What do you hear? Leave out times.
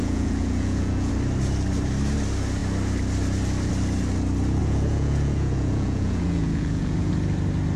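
Kawasaki KVF 750 Brute Force's V-twin engine running under load, its revs rising and falling as the quad pushes through mud and water, with a steady hiss of splashing and wind over it.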